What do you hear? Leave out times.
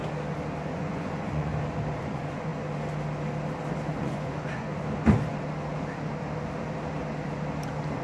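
Steady hum and whir of a floor fan with a constant low tone.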